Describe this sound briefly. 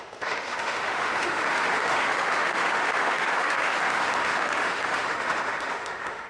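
Audience applauding: the clapping builds up.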